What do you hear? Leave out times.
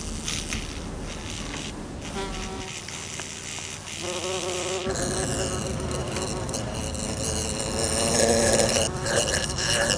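A bee buzzing at an open glass jar, its pitch wavering.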